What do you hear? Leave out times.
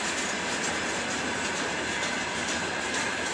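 Freight train of open gondola wagons rolling steadily past, wheels clattering over the rail joints with a steady high-pitched wheel squeal.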